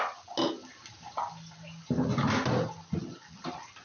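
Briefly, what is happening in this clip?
Shrimp, squid and chilies sizzling in a hot wok with a steady hiss.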